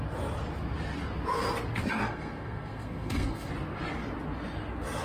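A man out of breath from burpees, with two hard breaths about two seconds in, and a single sharp thump a little after three seconds.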